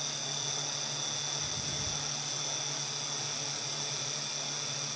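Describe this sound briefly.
Philips SensoTouch 3D rotary shaver in its Jet Clean base, a small electric motor running with a steady whir as the unit cleans.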